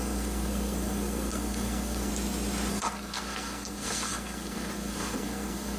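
Small plastic wire connectors being pushed together and cables handled on a cutting mat: one sharp click about two and a half seconds in, then a few light clicks and rustles, over a steady low electrical hum.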